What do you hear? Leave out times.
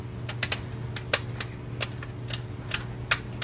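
Irregular light plastic clicks and taps, about twenty of them, as a USB socket and its retention ring are fitted into a plastic console trim bracket, over a faint steady low hum.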